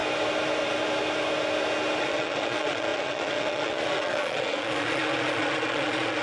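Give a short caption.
Hand-held hair dryer blowing steadily during a round-brush blow dry, its motor hum shifting slightly in pitch now and then.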